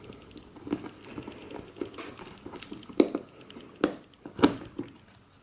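Hands handling a hard-shell leather camera case: rubbing and scuffing, with sharp clicks as its metal clasp is worked and the lid comes open. The loudest clicks come a little after three and a half seconds in.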